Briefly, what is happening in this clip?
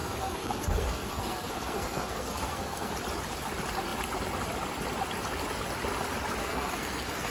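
A run of short, high bird chirps over soft outdoor background.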